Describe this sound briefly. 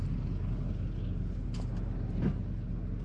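A car running steadily.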